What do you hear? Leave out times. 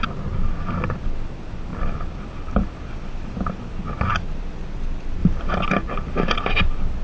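A white-faced capuchin monkey handling and biting at a GoPro camera right against its microphone: irregular scraping and sharp clicking of hands and teeth on the plastic housing, coming in clusters.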